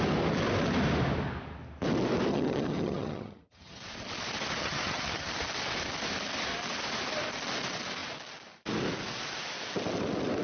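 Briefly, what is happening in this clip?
Fireworks going off in a dense, continuous crackle and hiss of fountains and crackling stars. The sound comes as several short clips joined by abrupt cuts.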